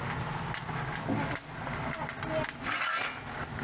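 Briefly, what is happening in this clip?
Coal fire burning in the open firebox of a 7¼-inch gauge miniature steam locomotive, a steady rushing sound with scattered sharp clicks and taps.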